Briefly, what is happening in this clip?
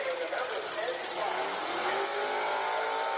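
Super Pro drag cars leaving the starting line.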